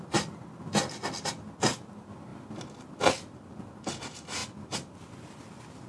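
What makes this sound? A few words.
steel wool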